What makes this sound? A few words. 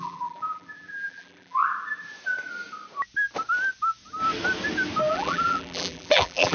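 whistling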